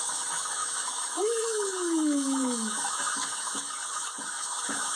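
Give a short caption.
Kitchen faucet running steadily into a sink bath, with light splashing of water.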